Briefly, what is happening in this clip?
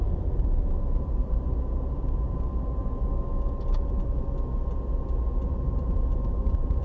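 Car cabin noise while driving: a steady low engine and road rumble, with the engine pitch rising and falling as the car speeds up and slows.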